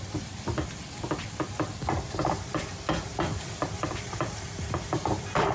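Spatula tapping and scraping against a frying pan while julienned vegetables are stirred and turned, a few irregular knocks a second over a faint sizzle. A louder clatter of knocks comes near the end.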